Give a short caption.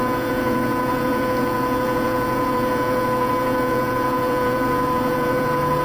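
Stepper motors of a home-built CNC hot-wire foam cutter humming steadily as they drive the lead screws through a slow cut, several steady tones together.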